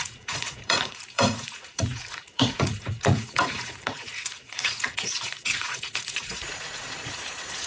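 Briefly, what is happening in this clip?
Tomato sauce simmering and sizzling in a wide metal frying pan, with occasional clinks of metal utensils.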